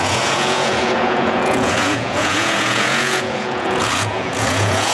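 Xtermigator monster truck's engine revving hard in repeated bursts, loudest about two to three and a half seconds in.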